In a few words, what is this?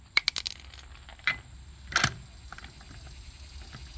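impact wrench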